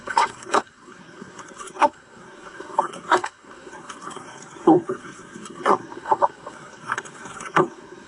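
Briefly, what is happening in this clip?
Sharp metallic clicks and clinks, about a dozen at irregular intervals, from oiling head bolts with a squirt oil can and handling them over an open cylinder head.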